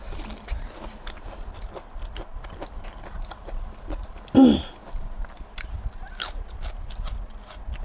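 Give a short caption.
A woman chewing rice and pork with many wet clicks and lip smacks, picked up close on a clip-on microphone.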